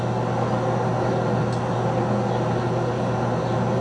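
Steady road and engine noise inside a moving car, with a constant low hum underneath.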